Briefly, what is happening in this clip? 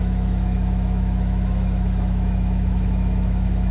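Washing machine running, a steady low hum that fills the kitchen.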